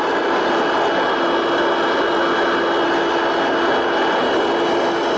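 Inside the cabin of a Bombardier Dash 8 Q400 twin turboprop on approach: a steady drone of engines and propellers over a rushing airflow noise, with a held tone.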